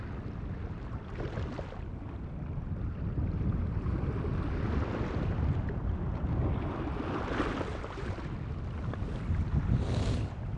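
Small sea waves breaking and washing back over a pebble beach, with wind buffeting the microphone. The surf swells and ebbs, with a louder hissing wash over the stones about nine and a half seconds in.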